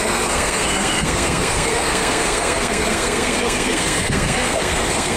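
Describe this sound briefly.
Steady rush of water running over the rocks of a shallow man-made stream cascade.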